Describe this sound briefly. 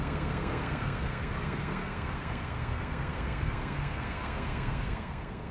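City street ambience of traffic noise.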